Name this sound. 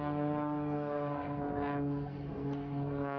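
airplane engine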